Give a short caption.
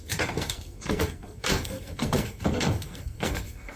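Footsteps climbing wooden stairs.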